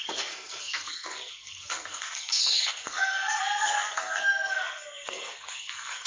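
A rooster crows once, a long call of about two seconds starting about three seconds in. Under it is scratchy rustling of dry palm fronds as kittens tussle among them.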